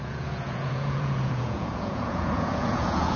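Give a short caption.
A road vehicle passing by.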